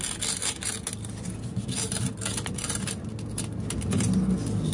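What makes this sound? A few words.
knife on phone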